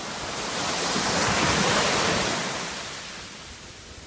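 Ocean surf: a wave breaks and washes up the sand, swelling to a peak about one and a half seconds in and fading away over the next couple of seconds. Wind buffets the microphone underneath.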